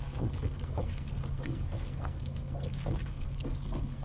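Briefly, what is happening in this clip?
Mercury outboard motor running steadily at trolling speed, a low hum, with water lapping and trickling against the boat's hull in small irregular splashes.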